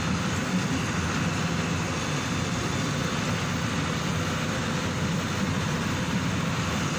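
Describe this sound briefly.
Engine and road noise from inside a vehicle driving on an unpaved dirt road, steady and loud.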